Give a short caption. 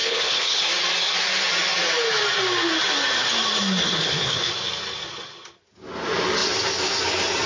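Angle grinder in a cut-off stand switched on and cutting.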